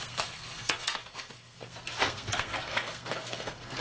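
Plastic parts bags and bubble wrap crinkling and rustling as they are handled and lifted out of a cardboard box, with irregular light clicks and taps, over a faint steady low hum.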